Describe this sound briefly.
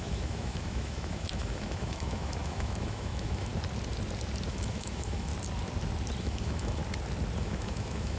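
Wood campfire of split logs burning, crackling with scattered small pops and snaps.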